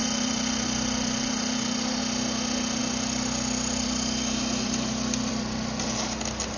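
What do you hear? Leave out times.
Egg incubator running with a steady hum and hiss.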